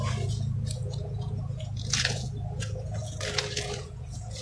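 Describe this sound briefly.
Ears of corn being snapped off the stalks by hand, with dry husks and leaves crackling and rustling in a handful of short, sharp snaps over a steady low hum.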